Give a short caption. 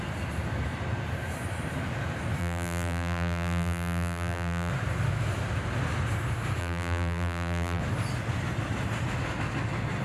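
Double-stack intermodal well cars of a Union Pacific freight train rolling past, a steady low rumble and rattle of steel wheels on the rails.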